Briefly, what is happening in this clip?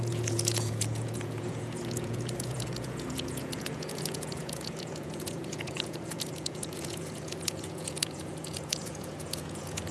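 A cat chewing its food: a faint, dense run of small crunching clicks.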